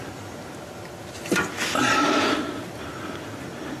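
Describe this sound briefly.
A man muttering under his breath and exhaling in four short, breathy bursts, with no clear words.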